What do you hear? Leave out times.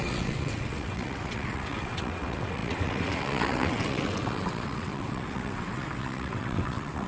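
Road traffic passing on the street beside the path.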